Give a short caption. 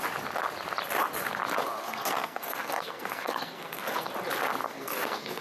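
Footsteps crunching on loose gravel at a steady walking pace, one step after another.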